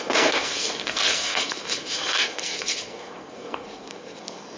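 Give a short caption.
Magazine pages being turned and handled: a series of brief paper rustles and soft clicks.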